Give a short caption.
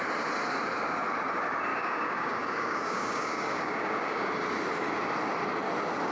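Jet airliner landing, its engines a steady rushing noise with no change in level.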